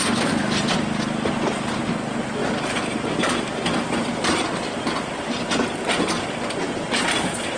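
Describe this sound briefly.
Railway detonators (fog signals) going off with sharp cracks under the wheels of a Southern Region 4-VEP slam-door electric train pulling out, about a dozen at irregular intervals, over a steady low hum from the train.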